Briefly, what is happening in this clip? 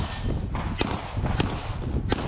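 Pistol shots fired in quick strings during a timed practical-shooting stage, many sharp cracks in pairs and runs with short pauses between positions.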